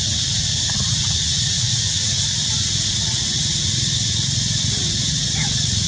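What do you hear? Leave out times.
A steady, high-pitched drone of insects, unchanging throughout, over a low steady rumble.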